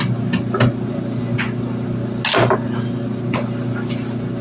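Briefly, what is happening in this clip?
Chef's knife chopping kale leaves on a wooden cutting board.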